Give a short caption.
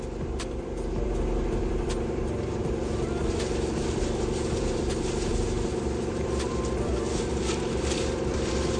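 Car engine running, a steady low hum heard from inside the cabin. A few short voice sounds come over it.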